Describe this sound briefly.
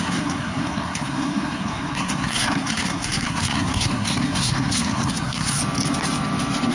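A sheet of paper being folded and creased by hand: irregular rustling and sharp crinkles, over a steady low hum.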